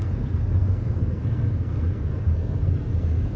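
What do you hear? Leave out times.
Steady low rumble of a moving car, heard from inside the cabin while driving at low speed.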